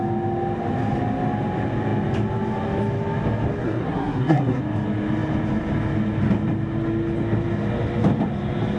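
Meitetsu 3100 series electric train heard aboard motor car Mo3212: traction motor whine in several tones slowly rising in pitch over a steady running rumble, with sharp wheel clacks over rail joints now and then.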